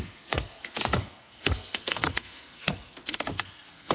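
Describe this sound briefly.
A run of sharp taps and knocks in quick, uneven bursts.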